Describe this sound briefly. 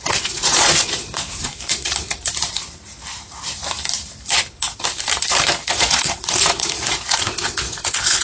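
Clear plastic card sleeves crinkling and rustling as cards are slid into them and handled, in irregular bursts with short pauses between.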